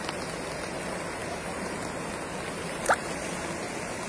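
Steady rush of falling water in the rain, from heavy rainfall and the monsoon-fed waterfalls pouring off the sandstone cliff. About three seconds in, one brief, high, rising chirp.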